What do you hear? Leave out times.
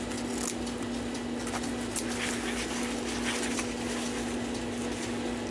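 A steady electrical hum, with scattered light clicks and taps of small bench work.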